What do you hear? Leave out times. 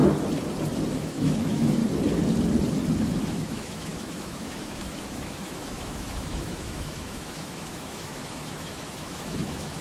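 Steady heavy rain with thunder.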